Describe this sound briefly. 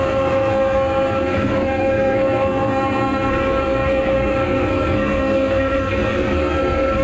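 Drilling rig machinery running steadily: an engine's rumble under a steady, high whine.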